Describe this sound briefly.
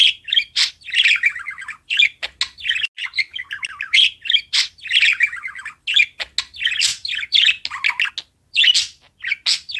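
Budgerigar warbling: a near-continuous run of quick chirps and chattering notes mixed with sharp clicks, broken only by brief pauses.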